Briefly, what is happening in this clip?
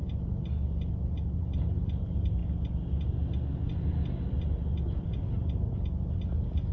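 City street ambience: a steady low rumble of traffic.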